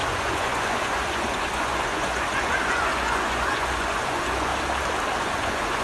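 Shallow creek water running steadily over a gravel and stone bed, a constant rushing hiss.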